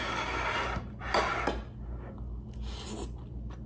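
A person taking a bite of food: a breathy rush of air, a sharp click with a short ring about a second in, then soft chewing with small mouth clicks.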